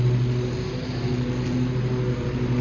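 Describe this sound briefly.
Cub Cadet zero-turn riding mower running steadily while mowing, a constant engine hum.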